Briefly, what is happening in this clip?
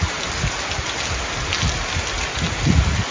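Monsoon rain falling steadily on trees, leaves and the ground.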